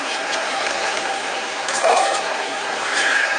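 Congregation leafing through Bibles: faint paper rustling and small ticks over steady room noise. Two brief, faint voice-like sounds come about one and a half and two and a half seconds in, the first the loudest moment.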